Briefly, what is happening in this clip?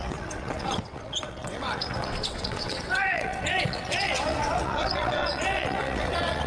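Players' voices shouting and calling out during a football match, with the sharp thud of the ball being kicked now and then.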